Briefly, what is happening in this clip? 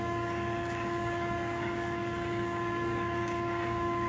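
Steady mechanical drone of running machinery.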